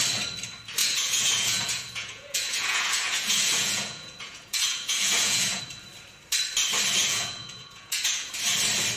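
Manual chain hoist being worked by hand, its steel chain rattling and clinking in repeated pulls, a fresh burst about every second to second and a half, to lift an escalator truss.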